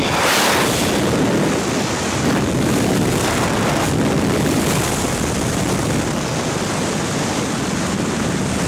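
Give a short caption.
Light aircraft's engine droning steadily with rushing air at the open jump door.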